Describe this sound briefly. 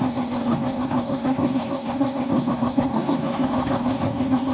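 Air spray paint gun hissing steadily as it sprays black paint onto a car bumper, over a motor running with a fast, even pulsing, typical of the air compressor that feeds the gun.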